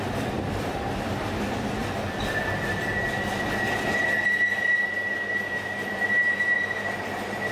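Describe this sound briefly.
Alishan Forest Railway narrow-gauge train running with a steady rumble.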